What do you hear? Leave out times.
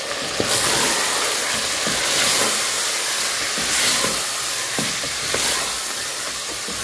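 Mutton pieces sizzling in hot oil in a pressure cooker, with a spatula scraping and stirring them in spells.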